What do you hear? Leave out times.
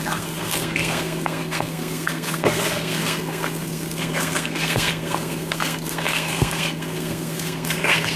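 Hands squishing and kneading a cold raw ground beef, oatmeal and egg mixture in a plastic bowl: soft, irregular squelches over a steady low hum.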